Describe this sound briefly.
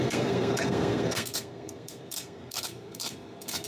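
Stick-welding arc from a 7018 electrode on brake rotors.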